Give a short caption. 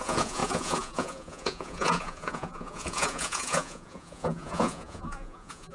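Wrapper of a Panini Absolute Football trading-card pack being torn open and crinkled.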